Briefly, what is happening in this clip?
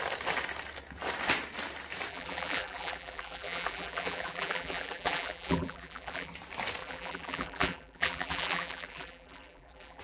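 A plastic courier mailer bag crinkling and crackling as hands open it. After a short lull, bubble wrap rustles as a package is unwrapped.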